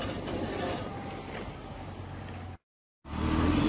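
Street noise with motor engines running. The sound cuts out briefly about three seconds in and comes back louder, with a steady low engine hum.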